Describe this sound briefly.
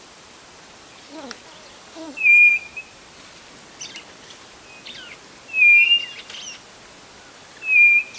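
White-bellied nothura (codorna-do-nordeste) calling.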